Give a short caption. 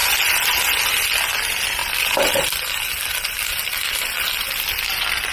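Chicken skewers and onion sizzling in a frying pan over a small wood-burning camp stove. The hiss swells and fades.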